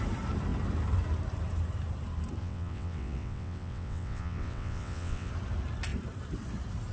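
Steady low rumble of street traffic, with two light clicks near the end.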